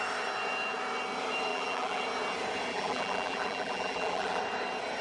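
Cordless battery-powered handheld leaf blower running steadily: a loud rush of air with a steady high whine from the fan.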